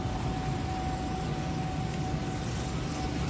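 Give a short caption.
Steady rumble of street traffic, with a thin steady whine held throughout.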